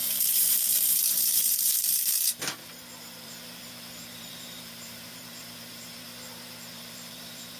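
Hamilton Beach microwave oven running with a steady electrical hum. About a quarter second in, a loud hissing crackle of arcing from the AMD Sempron 2200+ CPU inside starts up. It cuts off about two and a half seconds in with a brief knock, and the hum carries on.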